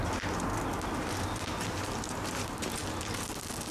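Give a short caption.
Petrol-soaked gingerbread man figure burning on a sheet of foil: the flames crackle with many small pops over a steady hiss.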